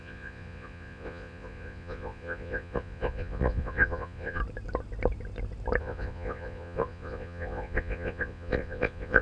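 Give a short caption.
Underwater sound picked up by a camera submerged in a pond: a faint steady high whine, a couple of soft knocks early on.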